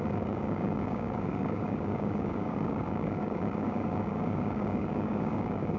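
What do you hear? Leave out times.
Light helicopter in flight: its engine and rotor make a steady, unbroken drone with an even rush of air, heard from a camera mounted outside the cabin.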